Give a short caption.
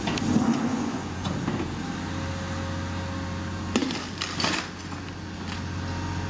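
Caterpillar 336E hydraulic excavator's diesel engine running steadily while its sorting grab tears at a brick wall.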